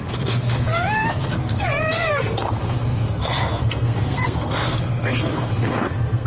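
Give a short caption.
Boxer dog whining while giving birth standing up.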